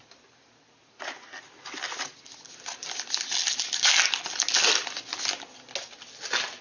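A Topps Gypsy Queen baseball card pack wrapper being crinkled and torn open by hand: an irregular crackly rustling that starts about half a second in and is loudest in the middle.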